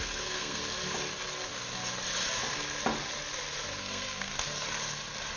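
Chopped garlic and onion sizzling in hot oil in a stainless steel pot, stirred with a silicone spatula, with a steady frying hiss and a couple of faint clicks.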